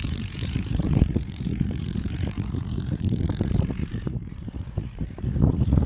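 TGB Target 550 quad bike running across snow some distance away, with wind buffeting the microphone. It grows a little louder about five and a half seconds in.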